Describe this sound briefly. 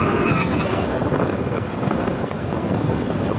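Motorcycle engines and street traffic running steadily, with wind buffeting the microphone of a camera riding alongside.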